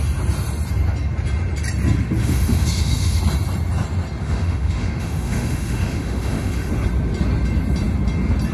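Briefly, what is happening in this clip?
A Portland and Western freight train's cars rumble past, with the crossing's mechanical bells ringing.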